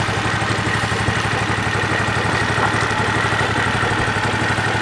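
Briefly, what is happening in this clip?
Shineray XY250ST-3 quad's water-cooled 229 cc single-cylinder four-stroke engine idling steadily, with no revving.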